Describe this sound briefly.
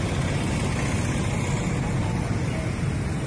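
Steady road traffic noise: a continuous low rumble of passing and idling motor vehicles.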